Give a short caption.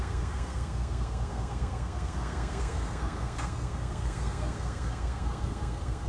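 Steady low drone of a car ferry's diesel engines running under way, with a constant noisy rush over it.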